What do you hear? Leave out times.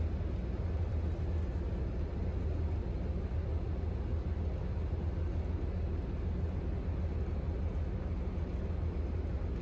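Scania K280UB bus's rear-mounted five-cylinder diesel engine running steadily under way, heard from inside the passenger cabin. The low drone and road noise hold steady throughout.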